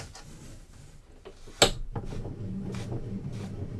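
A sewn book text block slid across the metal bed of a guillotine paper cutter and set against its back fence, with soft rubbing of paper on metal and one sharp knock about two seconds in. A steady low hum starts right after the knock.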